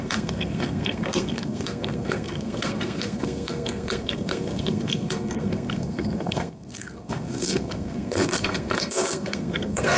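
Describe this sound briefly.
Close-miked chewing of a big mouthful of chocolate cream cake with fresh strawberry.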